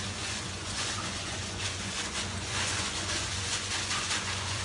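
A plastic bag being washed with water: soft, irregular splashing and rustling over a steady low hum.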